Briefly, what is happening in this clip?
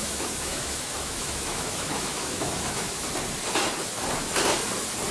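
Inside a working water mill.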